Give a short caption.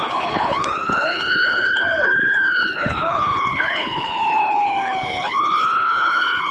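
Police siren wailing in one long slow sweep.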